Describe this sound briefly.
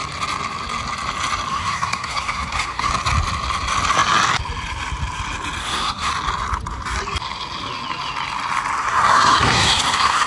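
Plastic toy crane truck pushed by hand along a concrete wall.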